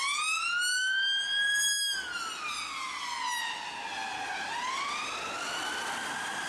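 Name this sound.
siren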